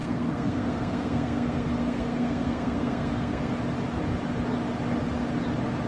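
Pit Boss Whiskey Still pellet smoker running, its fan giving a steady hum: one constant low tone over an even rushing noise.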